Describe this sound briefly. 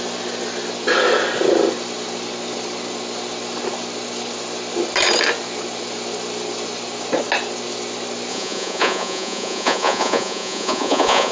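Fork clinking and scraping on a plate during eating.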